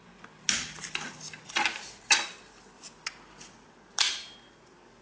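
A string of sharp plastic clicks and clacks from a taken-apart shopping cart coin lock being handled while a plastic token is pushed into its coin slot.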